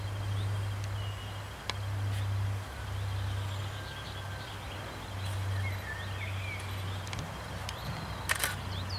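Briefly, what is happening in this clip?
Camera shutter clicking a handful of times, several in quick pairs, as close-up photographs are taken. Small birds chirp throughout, over a steady low rumble.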